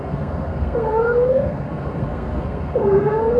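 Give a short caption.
A cat meowing over and over.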